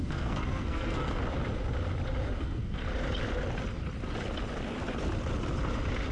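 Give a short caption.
Mountain bike descending a dirt bike-park trail: wind rushing over the camera microphone and tyres rolling on dirt, with scattered short knocks from the bike over bumps.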